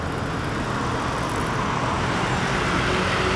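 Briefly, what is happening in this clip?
City street traffic.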